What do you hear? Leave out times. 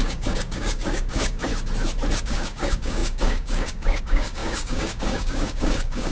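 Paintbrush stroking acrylic paint onto a canvas in quick, repeated scratchy strokes.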